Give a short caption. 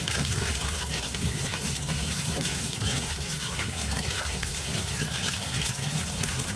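Soft, steady trickling water with a fine patter of tiny splashes and no pauses.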